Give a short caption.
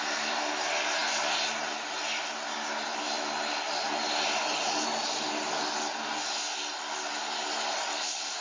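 The twin Garrett TPE331 turboprop engines of a BAe Jetstream 32 running steadily at low taxi power, giving an even propeller drone with a hissing whine above it.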